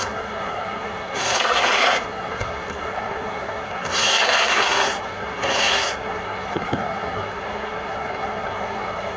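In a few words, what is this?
wood lathe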